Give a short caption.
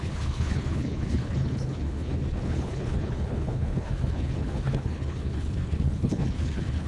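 Motor cruiser's engine running steadily at low speed, a low even hum, with water washing along the hull and wind buffeting the microphone.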